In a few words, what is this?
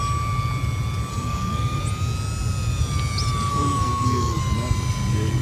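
RC airplane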